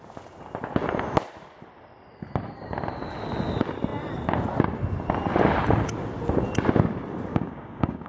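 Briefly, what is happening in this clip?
Aerial fireworks being launched and bursting overhead: many sharp bangs and pops at irregular intervals.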